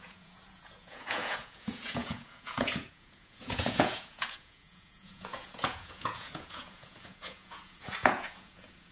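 Empty cardboard cereal box rustling and scraping across a tiled floor as a cat wriggles inside it and shoves it along, in irregular scuffling bursts, busiest in the first half. A single sharp knock comes near the end.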